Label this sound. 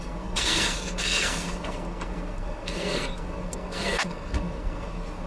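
cordless drill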